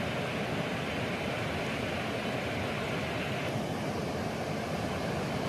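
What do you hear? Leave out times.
Steady rush of a swollen river in spate.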